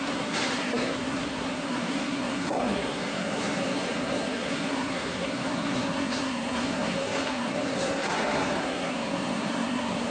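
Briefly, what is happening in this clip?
Steady idling engine hum, with a few sharp clicks and knocks now and then.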